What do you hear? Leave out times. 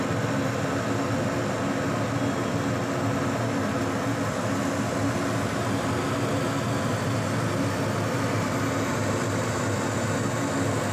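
Laser cutting machine running over an acrylic number plate.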